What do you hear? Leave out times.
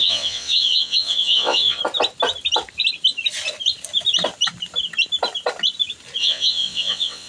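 Two-day-old aseel chicks peeping almost without a break: a stream of short, high chirps. A hen's lower clucks come in now and then.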